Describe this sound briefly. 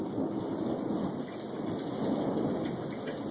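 Thunder rumbling over steady rain.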